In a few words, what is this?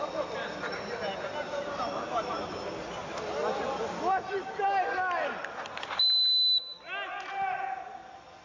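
whistle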